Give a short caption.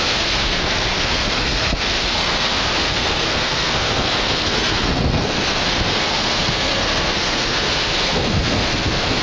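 Waterfall and cascading stream: a steady roar of falling and rushing water.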